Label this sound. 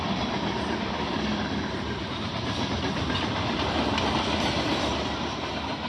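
freight train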